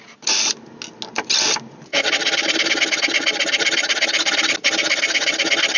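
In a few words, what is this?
woodworking tools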